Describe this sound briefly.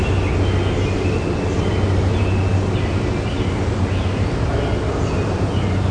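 Outdoor ambience: a steady low hum with faint bird chirps scattered throughout.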